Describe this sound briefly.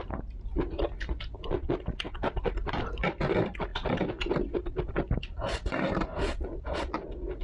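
Close-miked ASMR eating sounds: pink noodles slurped and chewed.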